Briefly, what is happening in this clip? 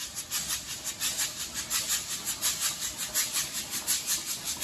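Steam locomotive running fast under power.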